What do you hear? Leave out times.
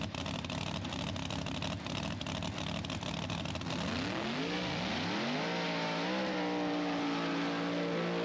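Chevy Nova no-prep drag car's engine idling loud and rough close by.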